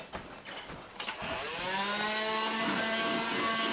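An electric motor starting up about a second in, its hum rising in pitch for about half a second and then running steadily with a rhythmic pulsing.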